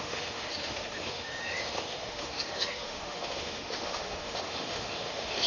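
Birds calling: short whistled notes that glide upward, repeated every second or so, and a few sharper chirps, the loudest cluster near the end, over a steady background hiss.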